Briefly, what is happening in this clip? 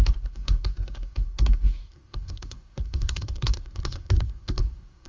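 Typing on laptop keyboards.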